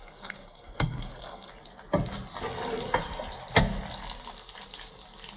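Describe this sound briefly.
A spatula stirring thick squid roast in a granite-coated pan, with about five sharp knocks of the spatula against the pan.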